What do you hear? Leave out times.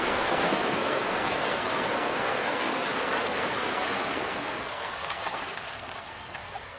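Rushing torrent of water, a steady roar of flowing water that fades away gradually.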